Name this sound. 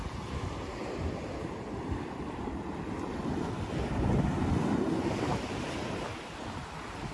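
ocean waves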